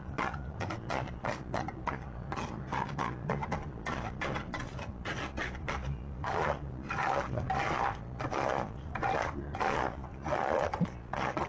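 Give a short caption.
Trowel scraping and slapping through wet cement mortar, leveling a freshly poured layer in a concrete gutter. It comes as an irregular run of short strokes.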